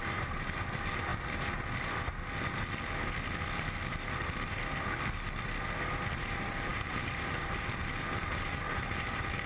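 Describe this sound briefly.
Loud, steady run of a 1981 Cigarette 27 Squadron powerboat at speed, its 540 cubic-inch big-block V8 driving through a Konrad sterndrive. Bow spray is rushing along the hull close to the camera.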